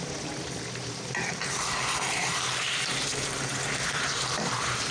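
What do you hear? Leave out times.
Fish roe in spice paste sizzling and frying in a metal wok while a spatula stirs and scrapes it, with a steady frying hiss and now and then a sharp click of the spatula against the pan.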